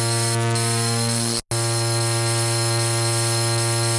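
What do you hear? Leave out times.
Car horn sound stacked into a loud, continuous harsh buzzing drone, one steady pitch with many overtones.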